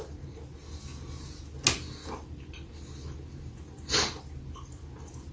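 A person chewing a mouthful of crunchy chocolate chip cookie with the mouth closed: faint mouth sounds, a sharp click about one and a half seconds in and a short louder burst of noise about four seconds in.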